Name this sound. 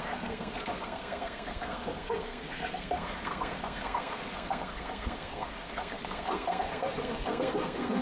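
frying oil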